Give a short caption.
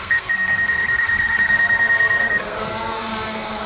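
Quadcopter drone landing: its propellers whine steadily under rapid high-pitched beeping.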